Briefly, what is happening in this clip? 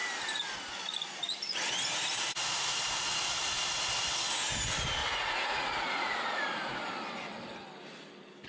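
Heavy-duty right-angle electric drill boring into the steel crankshaft end of a Wisconsin VH4D engine through a guide sleeve.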